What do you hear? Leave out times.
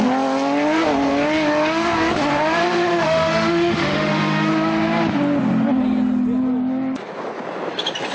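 Rally car engine revving hard through corners, its pitch climbing and dropping with throttle and gear changes.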